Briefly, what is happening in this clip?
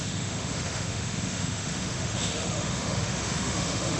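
Steady low outdoor background rumble.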